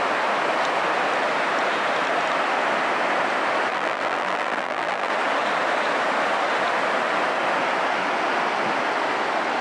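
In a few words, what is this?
stream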